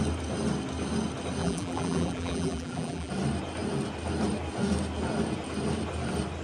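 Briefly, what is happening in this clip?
Metal lathe running, turning a large steel bar for a crane hook, with a steady low hum and an uneven mechanical churn above it.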